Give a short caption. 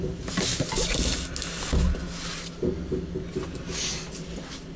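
A man coughing and clearing his throat several times.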